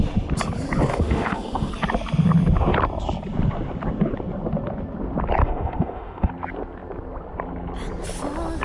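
Sea water sloshing and bubbling around a snorkeler's camera, with many irregular clicks and knocks and a faint steady low hum.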